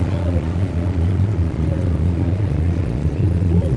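Indistinct background voices of people talking over a steady low rumble.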